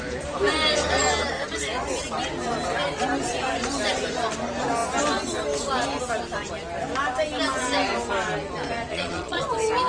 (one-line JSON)
{"title": "Pinhão, Estacao, Portugal - Estacao ferroviaria do Pinaho", "date": "2010-07-20 11:30:00", "description": "Estacao ferroviaria do Pinhao, Portugal. Mapa Sonoro do rio Douro. Pinhao railway station. Douro, Portugal. Douro River Sound Map", "latitude": "41.19", "longitude": "-7.54", "altitude": "87", "timezone": "Europe/Lisbon"}